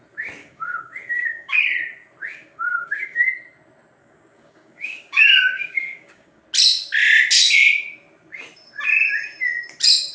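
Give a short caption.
Javan pied starling (jalak suren) calling: a long run of short whistled, warbling notes broken by several louder, harsh, raspy calls.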